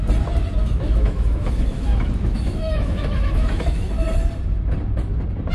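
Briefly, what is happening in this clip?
Freight cars, covered hoppers, rolling slowly over a road grade crossing: a steady low rumble of wheels on rail.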